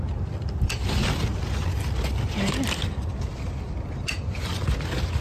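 Hand pruning shears snipping guava fruit stems: a few sharp clicks, the loudest a bit over three and a half seconds in, with leaves and branches rustling in between.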